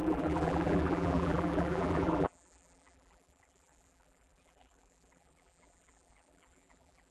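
An engine or motor running steadily with a loud hum, cut off abruptly about two and a half seconds in; after that it is very quiet, with only a faint steady high whine and a few faint ticks.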